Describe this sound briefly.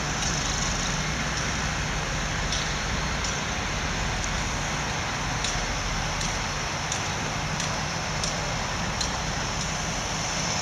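PKP SU45 diesel locomotive's 12-cylinder turbocharged engine running under power as it pulls away with a coach.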